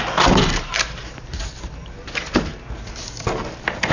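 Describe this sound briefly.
Cardboard box flaps and packaging rustling and scraping as items are lifted out of a shipping box.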